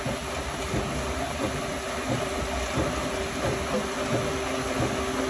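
Log rounding machine running: its spiral-toothed steel rollers turn a log and shave off wood, making a dense, steady clattering rumble with a constant motor hum.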